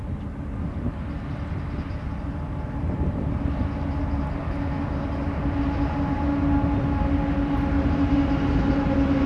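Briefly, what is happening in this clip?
Union Pacific GE diesel locomotives (an ET44AH and an ES44AC) leading a train toward the listener.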